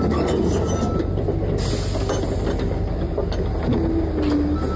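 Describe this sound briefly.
Excavator's diesel engine running steadily.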